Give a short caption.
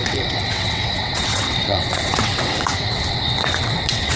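A steady high-pitched insect trill, like night crickets, runs throughout. A few short sharp clicks and light steps are scattered through it.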